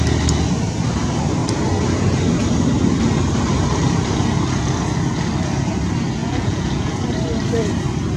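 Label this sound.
vehicle engine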